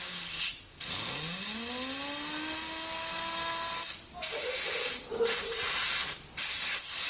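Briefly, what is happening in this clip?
Compressed-air duster blowing into a PC case fan in repeated bursts: a loud hiss that stops and restarts many times. Each burst spins the fan up in a rising whine that slides back down when the air stops.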